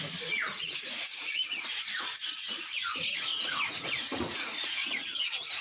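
Many caged songbirds chirping and twittering together, a dense overlapping chatter of quick, high, downward-sweeping chirps.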